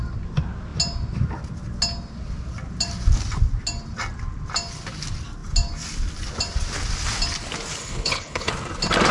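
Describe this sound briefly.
A hot lawn mower muffler clinking as it cools: the metal changes shape as it cools and snaps or pops.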